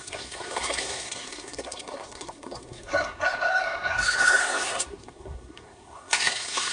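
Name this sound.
pouring water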